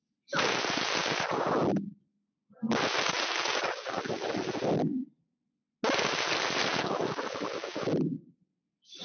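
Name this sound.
children reciting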